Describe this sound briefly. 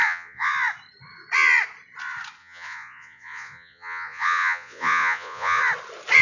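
House crows cawing repeatedly, with harsh calls coming singly and in quick runs of several.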